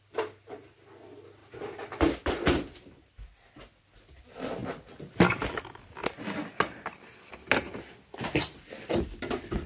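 Irregular knocks, bumps and rubbing of the recording camera being jostled and falling over, with several sharper knocks scattered through.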